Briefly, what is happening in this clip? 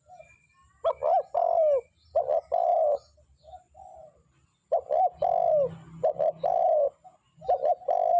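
Spotted dove (tekukur) cooing over and over in phrases of several notes, with short pauses between the phrases.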